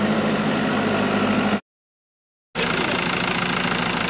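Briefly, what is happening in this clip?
Grape-processing machinery running steadily, in three stretches cut apart by two short silences. The first two carry a steady hum with a faint high whine.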